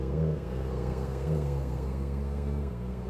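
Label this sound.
motorcycle engine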